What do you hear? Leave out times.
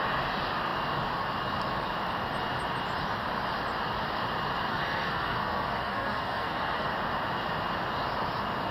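Jet engines of a twin-engine Boeing 767 on final approach: a steady rushing rumble with a faint whine.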